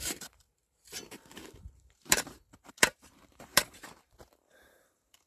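Boots crunching and scraping on frozen snow and ice: a string of irregular sharp crunches, the loudest in the middle, dying away near the end.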